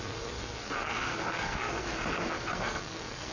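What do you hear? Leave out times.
A wooden-geared electromechanical pendulum clock ticking.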